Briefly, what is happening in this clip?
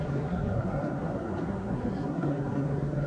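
Steady engine and road noise heard from inside a moving vehicle's cabin: a constant drone with a few steady humming tones, and faint voices now and then.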